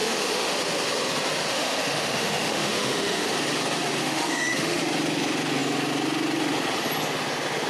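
Steady outdoor background noise with the faint hum of a distant motor vehicle engine, which swells a little and then fades near the end. There are a couple of faint short chirps around the middle.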